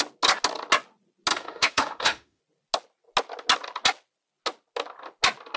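Small neodymium magnetic balls clicking and clacking together as they are snapped onto a block of magnet balls. The clicks come in irregular clusters of sharp clacks, with short pauses between clusters.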